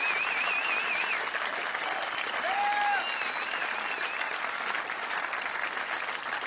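Concert audience applauding steadily, with a warbling whistle and a few shouts of approval rising above the clapping.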